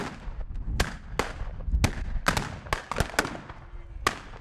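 Scattered blank shots from black-powder muzzle-loading muskets: about ten sharp cracks at irregular intervals, several in quick succession in the middle.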